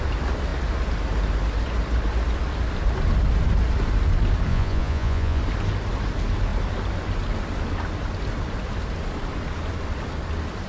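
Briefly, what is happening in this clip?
Steady rain falling.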